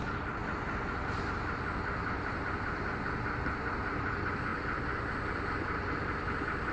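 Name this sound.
vehicle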